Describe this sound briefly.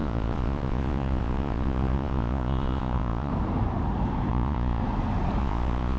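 Steady road traffic, cars and buses driving over cobblestones with a continuous low rumble of tyres and engines.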